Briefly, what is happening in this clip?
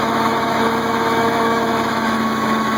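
International Cub tractor's four-cylinder engine running steadily at low speed while the tractor pulls its cultivator shanks through a potato row.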